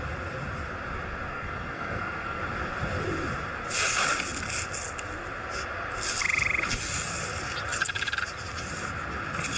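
A feathered dinosaur's raspy, croaking calls over a steady hiss of ambience. One short call comes about four seconds in, and several more follow from about six seconds on.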